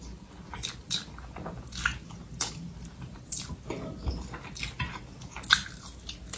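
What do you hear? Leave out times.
A person eating nasi ambeng close to the microphone: steady chewing and biting with frequent short, crisp crunches and clicks.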